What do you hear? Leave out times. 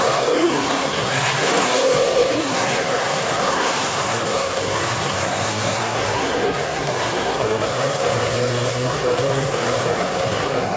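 Engines of several full-size demolition derby cars revving hard, their pitch rising and falling again and again as the cars back up and ram each other.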